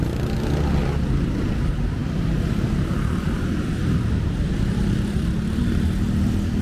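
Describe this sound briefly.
Steady heavy road traffic on a busy city street: cars running past in a continuous rumble of engines and tyres.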